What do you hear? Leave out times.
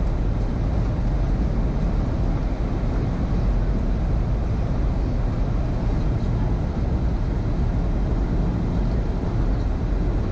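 Steady low cabin rumble of a Boeing 737-800 in descent, with engine and airflow noise heard from inside the cabin.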